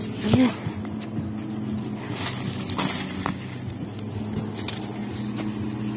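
Light rustling and scattered clicks of someone walking through grass and brushing past garden plants, over a steady low hum.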